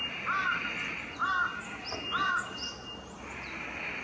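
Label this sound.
bird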